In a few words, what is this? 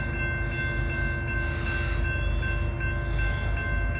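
crossing bell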